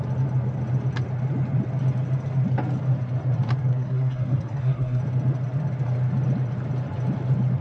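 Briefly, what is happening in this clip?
Outboard engine on an Atlantic 75 RIB idling with a steady low hum.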